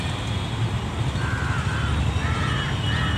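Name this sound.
crow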